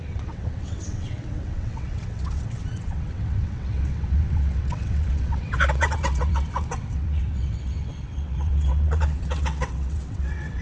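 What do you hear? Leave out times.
Thai aseel chickens clucking in quick bursts.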